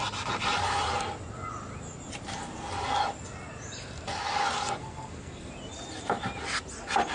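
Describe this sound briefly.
Large kitchen knife chopping green capsicum on a wooden cutting board.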